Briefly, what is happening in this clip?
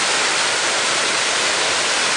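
Waterfall: water tumbling down in a steady, even rush.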